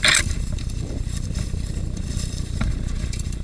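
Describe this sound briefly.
Mountain bike ridden over a dirt forest trail.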